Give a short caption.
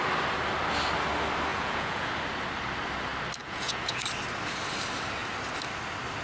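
Road traffic.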